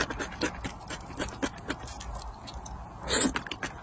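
Close-miked eating sounds: chewing a mouthful of glazed eel, with many small wet mouth clicks and smacks, then one loud breathy slurp of noodles a little over three seconds in.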